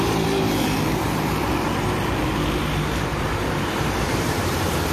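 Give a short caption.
Road traffic on a busy avenue: cars, trucks and city buses driving past, with the diesel engine of a city bus pulling in to the stop.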